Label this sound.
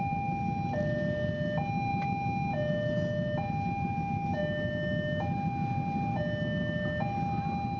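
level crossing alarm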